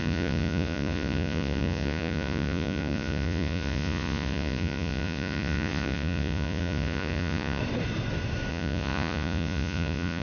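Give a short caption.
Freight train cars rolling past: a steady rumble of steel wheels on rail with occasional clatter and a faint steady high-pitched ring above it.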